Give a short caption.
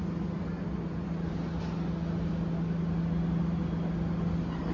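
R62 subway train running: a steady low hum over continuous running noise.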